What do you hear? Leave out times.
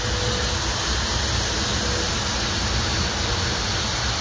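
Steady outdoor background noise: a low rumble under an even hiss.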